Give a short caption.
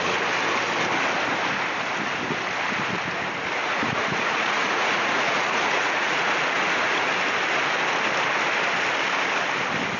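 Nissan Patrol GR Y61 driving along a muddy, puddled track: a steady rushing noise of tyres through wet mud and air at an open side window, swelling and easing a little.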